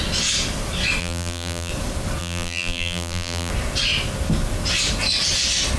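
Broad-tip marker squeaking and scratching on paper in short, irregular strokes as a letter is drawn, faint, with a cluster of strokes near the end.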